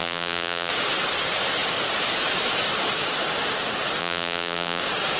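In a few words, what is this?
wind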